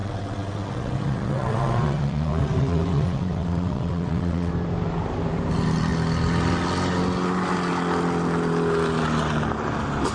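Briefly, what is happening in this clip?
Small engines of Ape three-wheeler racers revving hard uphill as they pass one after another. Engine pitch rises and falls with each machine, and there are several passes over the stretch.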